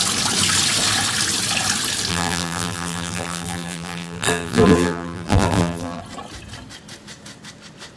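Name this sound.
running water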